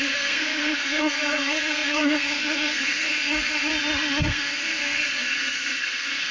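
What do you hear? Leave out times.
Honeybee swarm clustered on a branch, buzzing steadily.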